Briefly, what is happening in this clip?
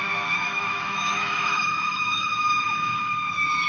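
Fire engine's siren wailing, heard from inside the cab.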